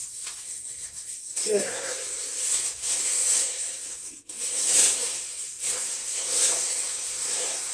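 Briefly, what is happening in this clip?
Irregular rubbing or scraping strokes as hands work at something on a kitchen countertop.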